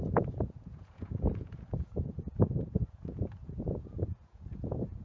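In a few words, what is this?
footsteps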